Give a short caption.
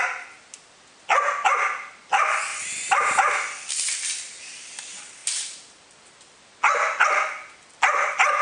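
A small dog barking excitedly in play.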